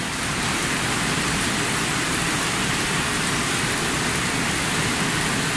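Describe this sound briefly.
A metal spoon stirs and scrapes chicken in coconut-milk gravy in a wok, with a run of sharp clinks over a soft simmer.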